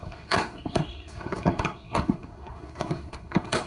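Latches and lid of a hard plastic cordless-drill carry case being worked open by hand: about half a dozen sharp plastic clicks and knocks, the loudest about half a second in.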